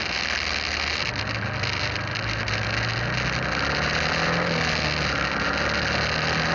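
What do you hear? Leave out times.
Motorbike riding along a paved street.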